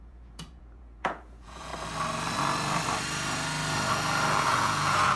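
KitchenAid 14-cup food processor motor starting about one and a half seconds in and running for about four seconds while vegetables are shredded through the disc, growing louder, then cutting off sharply. Two short clicks come just before it starts.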